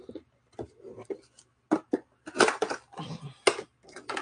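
A boxed Funko Pop vinyl figure and its clear plastic box protector being handled: irregular rustles, taps and clicks of cardboard and plastic, the sharpest clicks about two seconds in and again near four seconds.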